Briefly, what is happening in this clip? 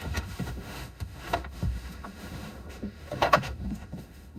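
Hands fitting a heavy battery ground cable onto a battery monitor's shunt terminal: scattered rubbing and small knocks.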